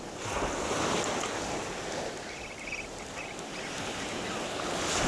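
Ocean surf breaking and washing up the beach, with wind buffeting the microphone; the wash swells louder about half a second in and again near the end.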